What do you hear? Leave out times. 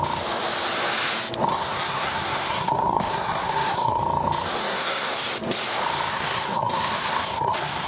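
Airbrush spraying paint in a steady hiss, broken by many brief dips as the trigger is eased. Under it.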